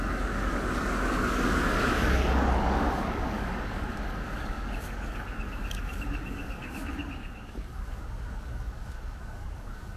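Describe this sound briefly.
Steady road traffic rumble.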